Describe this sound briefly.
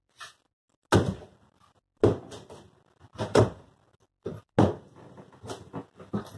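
A splitting maul chopping into a rotten wooden shed floor along a wall.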